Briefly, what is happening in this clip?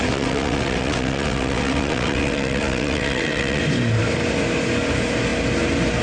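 Steady hum of a running electric appliance.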